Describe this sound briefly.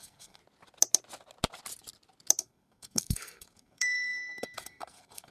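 Plastic blister pack on a cardboard toy card being cut and peeled open by hand: crackling, tearing plastic with scattered sharp clicks.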